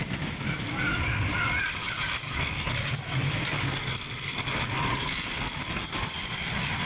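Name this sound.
electric motor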